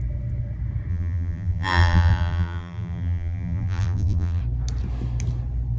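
A person's long exhaled sigh about two seconds in. Then, from about four seconds in, typing on a computer keyboard: a run of irregular key clicks.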